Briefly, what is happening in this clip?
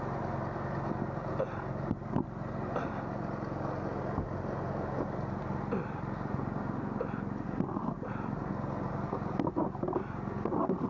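A snowblower's small engine running steadily while a snow shovel scrapes and knocks against the snow now and then.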